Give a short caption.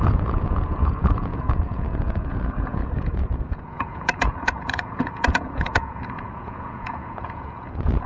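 Fat-tire e-bike on the move: wind buffets the microphone over a steady whine from the bike.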